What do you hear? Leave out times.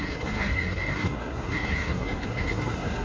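Wind rushing over a GoPro Hero Session mounted on the outside of a moving car's windshield.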